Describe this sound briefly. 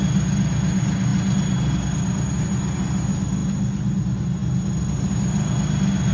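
Datsun 240Z's freshly installed L28 2.8-litre inline-six, on triple side-draft carburettors, idling steadily and loudly on its first run after the install.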